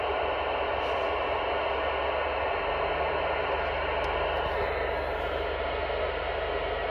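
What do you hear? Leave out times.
Steady static and hiss from a mobile export CB radio's speaker while it is switched from sideband to AM and tuned across channels, with faint distant voices coming through the noise as skip.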